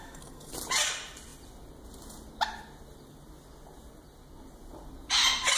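Sun conure giving harsh, screeching calls: a few short ones, then two loud, longer screeches near the end.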